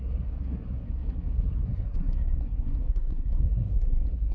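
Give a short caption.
Car driving slowly on town streets, heard from inside the cabin: a steady low engine and road rumble, with an occasional click.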